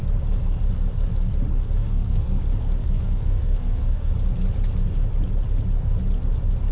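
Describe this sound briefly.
A 40-year-old trawler's diesel engine running steadily while the boat is underway: a deep, even rumble with a quick, regular pulse.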